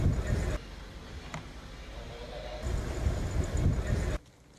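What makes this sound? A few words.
ambient noise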